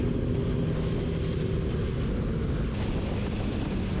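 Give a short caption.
Sport motorcycle engines under way, the engine note rising and falling with throttle and gear changes.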